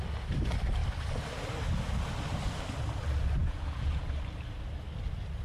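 Sea waves washing and splashing against concrete tetrapods of a breakwater, with a bigger surge of water about half a second in, under wind buffeting the microphone in gusts.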